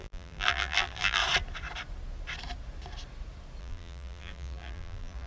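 Short scraping and rubbing handling noises: a quick run of them about a second in, then a few fainter ones spaced out after.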